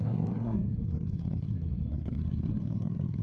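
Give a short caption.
Off-road vehicle engine idling steadily close to the microphone, with a few brief rattles on top.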